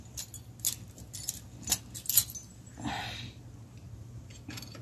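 Small metal parts clicking and clinking as they are handled during valve reassembly: a handful of sharp separate clicks, with a short rubbing sound about three seconds in.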